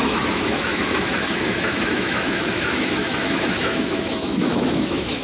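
Milking parlour machinery running steadily, a rumbling mechanical drone with a light clacking texture, and a single louder clunk about four and a half seconds in.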